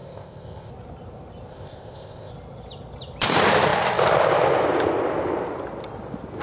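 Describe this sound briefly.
Scattered bird chirps over a faint outdoor background.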